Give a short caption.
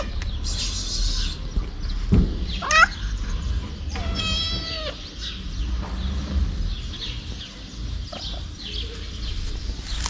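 Stray cats meowing on and off, about half a dozen short, wavering meows spread through, over a steady low rumble.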